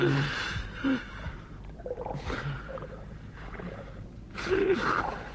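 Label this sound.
human breathing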